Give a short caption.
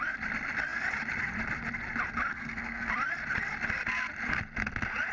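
HSP XSTR Pro RC buggy's electric motor and drivetrain heard from an onboard camera: a whine that sweeps up in pitch again and again as the car accelerates, over a steady rush of wind and tyre noise.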